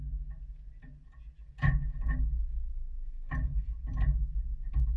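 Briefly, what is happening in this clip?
Sharp metallic clicks and knocks, each with a brief ring, at uneven intervals from the field gun's mechanisms as the gunner works them at the sight.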